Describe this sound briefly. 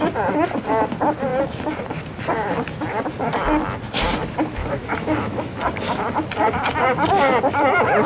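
Newborn Labrador puppies squeaking and whimpering in many short, wavering, overlapping cries as they crawl and jostle to nurse on their mother.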